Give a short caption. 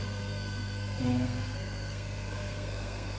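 Steady electrical mains hum with a few faint, brief incidental sounds.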